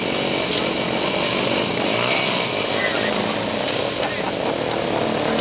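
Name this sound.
motorcycle engine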